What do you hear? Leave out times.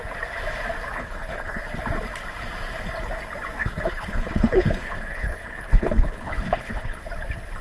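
Pool water heard through an underwater camera.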